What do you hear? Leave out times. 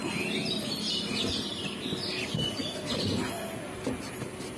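Small birds chirping repeatedly, with a few sharp clicks and knocks from the phone being handled.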